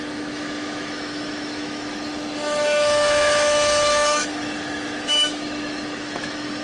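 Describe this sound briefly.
Router running steadily in a router table, cutting hinge fingers in cherry blanks held in a sliding jig.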